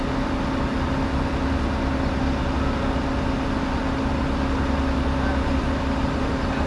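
Truck engine idling steadily: a constant low rumble with an even hum that does not change.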